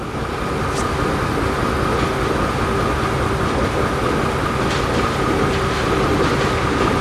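Narrow-gauge diesel locomotive running as it slowly approaches, a steady drone with a low rumble and a few short high-pitched sounds. The sound fades in at the start.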